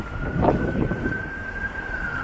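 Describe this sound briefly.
City street traffic with a high whine that rises, holds and falls.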